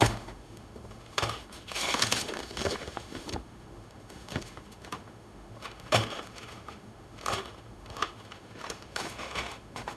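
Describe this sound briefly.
Handling sounds of a die-cast model kit being unpacked: scattered clicks and taps of plastic parts and cardboard set down on a table, with short rustles of packaging and a plastic parts bag.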